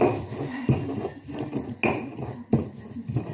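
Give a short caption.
Stone pestle grinding chilies, shallots and garlic in a stone mortar (Indonesian cobek and ulekan).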